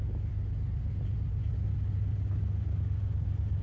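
High-speed ferry under way at speed: a loud, steady low rumble of its engines and churning wake.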